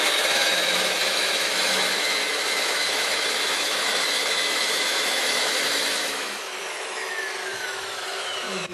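Electric metal-cutting chop saw starting up and cutting through a solid square steel bar with a steady whine, then winding down with a falling whine over the last couple of seconds once the cut is finished.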